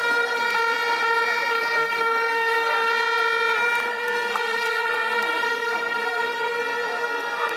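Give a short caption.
A steady horn-like tone held without a break and without changing pitch, over the chatter and shouts of a large crowd.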